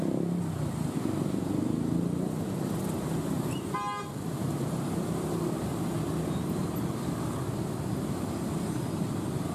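Motorcycles and a car crossing the tracks at low speed, their engines running together as steady traffic. One short horn beep about three and a half seconds in.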